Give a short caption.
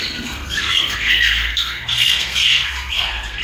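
Many caged budgerigars chattering and squawking at once in a continuous dense din, with sharp short chirps throughout.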